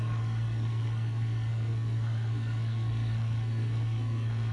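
Mark 7 Ford Transit's diesel engine held steadily at raised revs, heard from inside the cab, during a DPF back-pressure check.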